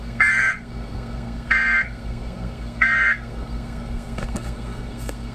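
A Midland weather alert radio's speaker sending three short warbling data bursts about a second and a half apart: the SAME end-of-message code ("NNNN") that closes an emergency alert broadcast. A faint steady hum runs beneath.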